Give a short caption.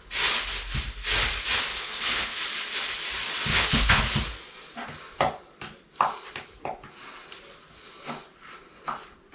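Hand-tool work at a toilet flange on a tiled floor.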